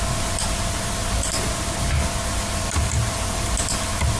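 Computer mouse clicking: several short sharp clicks at irregular intervals, some in quick pairs, over a faint steady hum.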